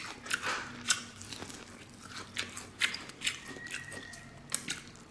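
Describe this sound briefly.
Close-miked biting and chewing of boiled corn on the cob, with many short sharp clicks from the mouth scattered irregularly throughout.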